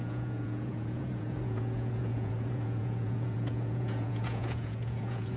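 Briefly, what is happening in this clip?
Car crusher running steadily under a hard machine hum, with scattered sharp cracks and creaks from the crushed car bodies in its chamber.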